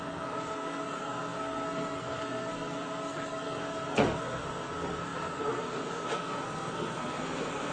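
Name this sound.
hammer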